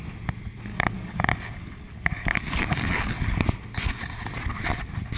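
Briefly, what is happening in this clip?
Motorboat running at speed over light chop: a steady low rush of engine, water and wind, broken by repeated sharp slaps and splashes as the bow meets the waves.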